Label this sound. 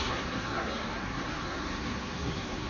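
freight train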